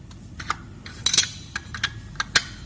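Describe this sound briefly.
Steel open-end wrench clinking against the axle nut and metal fork of an electric scooter's hub-motor wheel as it is fitted and worked to loosen the nut.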